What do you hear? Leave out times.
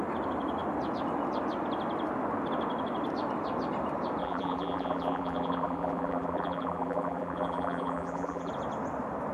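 Small songbirds chirping.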